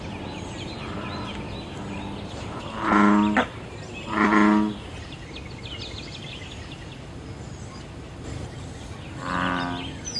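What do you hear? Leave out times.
American bullfrogs calling: deep, droning call notes.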